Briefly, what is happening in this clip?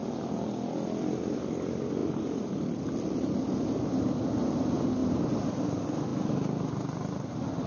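Several go-karts with 5 hp Briggs & Stratton single-cylinder engines racing together, their buzzing engine notes overlapping and rising and falling in pitch as the karts accelerate through the turn and pass.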